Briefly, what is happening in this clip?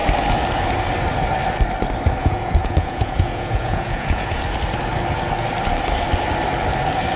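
Model train running along the layout track, heard from a camera riding on the train: a steady motor whine over a low rumble.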